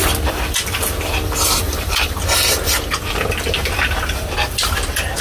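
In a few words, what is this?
animal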